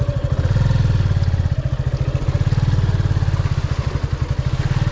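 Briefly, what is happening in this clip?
Motorcycle engine running while riding, rising and falling with the throttle.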